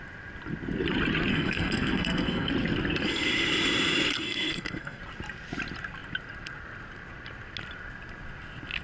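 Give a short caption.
Scuba diver breathing through a regulator underwater.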